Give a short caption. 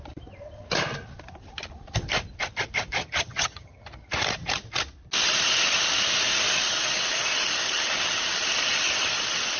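Metal clicks and clatter of hand tools working on a chainsaw's bar side cover and nuts, in a few short bursts.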